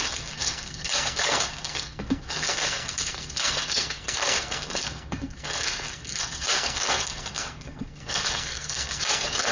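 Foil trading-card pack wrappers crinkling and crackling as they are torn open and handled, with cards being laid down on a table, in irregular short snaps.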